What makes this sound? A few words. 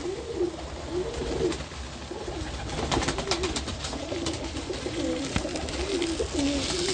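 pigeon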